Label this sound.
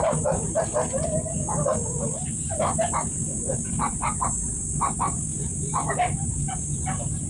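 dog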